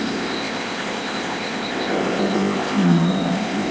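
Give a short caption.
Shark Powered Lift Away NV681UKT bagless vacuum running in lift-away mode, its motorised floor head pushed back and forth over carpet: a steady motor drone with a thin high whine, its pitch wavering slightly with the strokes.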